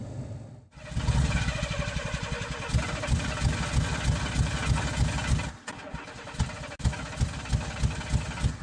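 An engine running with a loping, pulsing beat, about three strong pulses a second, that cuts off suddenly at the end.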